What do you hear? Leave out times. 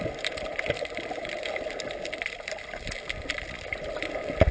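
Muffled underwater noise heard through a GoPro's waterproof housing: a steady water hiss and gurgle with scattered faint clicks.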